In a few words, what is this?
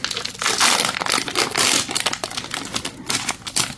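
wrapper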